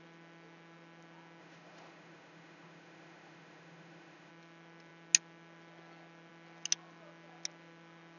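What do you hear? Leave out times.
Steady low mains hum, broken by about ten short sharp clicks and taps of a screwdriver and small metal parts being handled while a graphics card and its heatsink bracket are refitted.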